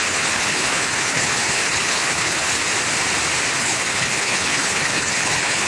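Heavy rain pouring down onto paving and asphalt: a steady, even hiss.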